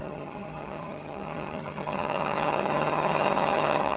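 Small motorcycle engine running steadily with a fast, even pulse, getting louder over the last two seconds as the bike rides out past.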